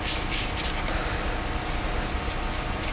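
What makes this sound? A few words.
paintbrush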